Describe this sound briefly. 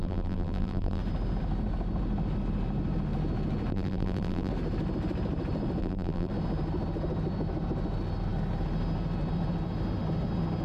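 Helicopter engine and rotor running steadily in flight, a loud continuous drone with a low hum.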